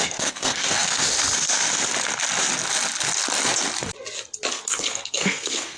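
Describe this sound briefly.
Plastic packet crinkling as dry grains are shaken out of it into a steel bowl of crushed dry noodles, with a steel spoon in the dry mix. A quick stream of ticks and rustles runs throughout, with two stretches of steadier hiss where the grains pour.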